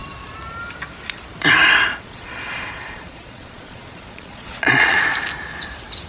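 A man's two short, heavy exhales, about one and a half and four and a half seconds in, with faint high bird chirps between them.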